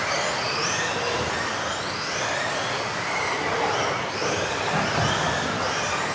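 Several electric RC offroad buggies racing together, their motors whining and the pitch rising and falling over and over as they accelerate and brake, over a steady hiss of tyres and drivetrains.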